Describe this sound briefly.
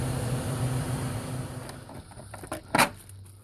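Heat pump air handler's blower running with a steady hum.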